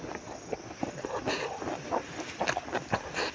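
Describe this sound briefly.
Close-up chewing and mouth sounds of a man eating rice and smoked pork by hand: many small irregular wet clicks and smacks.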